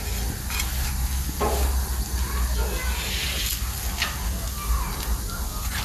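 Flour tortillas cooking on a hot flat griddle: a faint low hum with a few soft ticks, and one sharper click about three and a half seconds in.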